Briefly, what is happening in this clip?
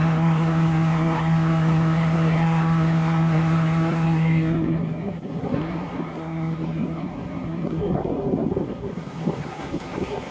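Outboard motor running steadily.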